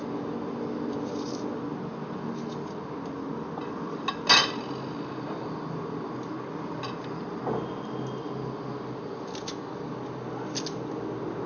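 A few scattered clinks and knocks of kitchen utensils against dishes during food preparation, the loudest about four seconds in, over a steady low background hum.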